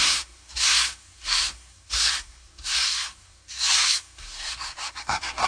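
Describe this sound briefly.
Fingertips rubbing dried masking fluid off Arches cold-pressed watercolour paper.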